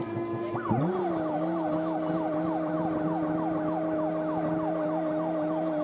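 Fire engine sirens sounding together: a steady held tone, joined about a second in by a second siren winding up from low, under a fast falling sweep repeating about five times a second.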